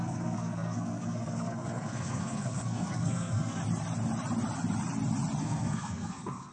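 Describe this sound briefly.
Aircraft engine drone heard from inside the cockpit during a takeoff from an aircraft carrier: a loud steady low hum.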